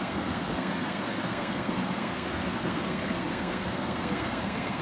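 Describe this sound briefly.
Water pouring over a concrete dam spillway, running high after torrential rain.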